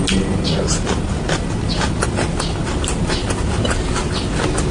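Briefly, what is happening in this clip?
Close-up mouth sounds of a person biting into and chewing raw, crisp vegetables such as cucumber.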